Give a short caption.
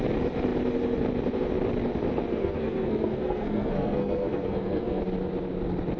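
Yamaha FZ1 sportbike's inline-four engine running at road speed with wind rush.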